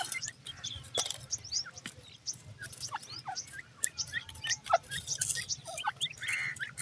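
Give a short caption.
Grey francolin calling in several short series of evenly spaced, repeated notes. Many small clicks and scrapes of the birds scratching and pecking in dry, pebbly soil run between the calls.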